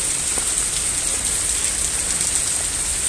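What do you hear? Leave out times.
Steady rain falling: an even hiss with scattered faint drop ticks.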